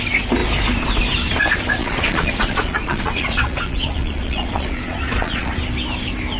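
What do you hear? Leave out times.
A flock of free-range chickens clucking softly, with short scattered calls throughout.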